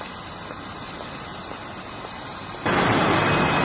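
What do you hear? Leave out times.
Steady rushing noise with a few faint clicks.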